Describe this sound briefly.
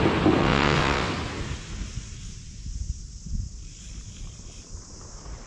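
Surf on the beach.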